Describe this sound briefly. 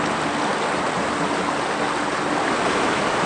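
Shallow river rippling over rocks and gravel: a steady rush of running water.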